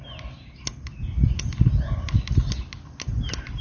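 A small handheld portable radio being handled close to the microphone: an uneven low rumble of handling noise, loudest in the middle, with several sharp clicks. A few faint bird chirps come through.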